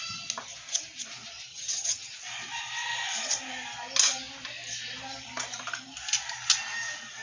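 Several sharp clicks from a hard drive's circuit board being handled against the drive, with a bird calling in the background.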